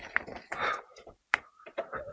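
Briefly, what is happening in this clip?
Mountain bike ridden down a dirt trail: irregular clicks, rattles and knocks from the bike and its tyres over the rough ground and a wooden plank bridge.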